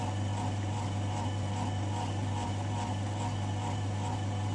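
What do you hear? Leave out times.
Hydraulic forging press running, a steady electric hum from its motor and pump as red-hot steel is squeezed between its dies, with no separate blows.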